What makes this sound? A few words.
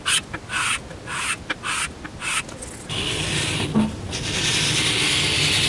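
sandpaper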